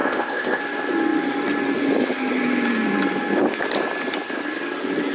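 A motor running steadily in the background, its pitch sagging and rising a few times, with several sharp clicks over it, the loudest about three and a half seconds in.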